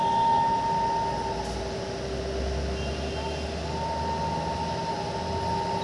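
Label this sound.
electric locomotive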